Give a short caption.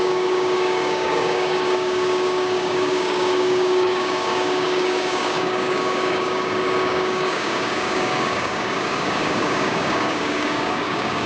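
Fish-pump system's electric pump motors and processing-line machinery running together: a steady, loud drone with a few steady humming tones through it.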